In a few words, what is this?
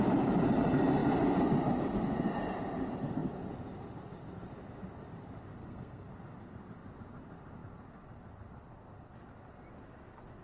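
train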